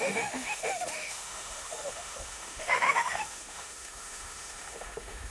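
Garden hose spraying water into a plastic kiddie pool with steady splashing, under excited children's voices in the first second and a loud, high squeal about three seconds in.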